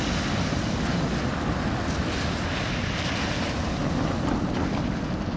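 Cars passing on a rain-wet road, their tyres hissing on the wet pavement, over a steady low rumble.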